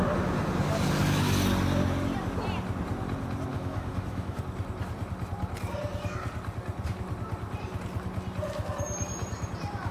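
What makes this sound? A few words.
motorcycle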